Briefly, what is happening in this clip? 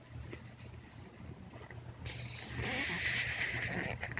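Handling noise from a phone being held and positioned.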